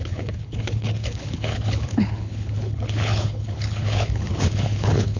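Small fertilizer packet crinkling as fertilizer is shaken out into a hole in the soil, then hands scraping and raking loose earth back over it, with irregular rustles and small scrapes.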